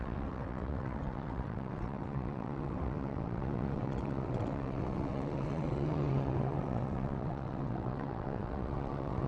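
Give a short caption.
Steady road-traffic noise from moving vehicles.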